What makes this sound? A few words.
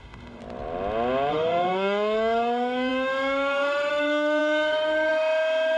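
siren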